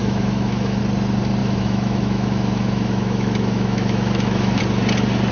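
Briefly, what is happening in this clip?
John Deere D170 lawn tractor engine running steadily under the rider while mowing, its note holding even. Meanwhile the tractor loses ground speed and picks up again, the drive slipping, which the owner blames on a recently fitted cheap drive belt.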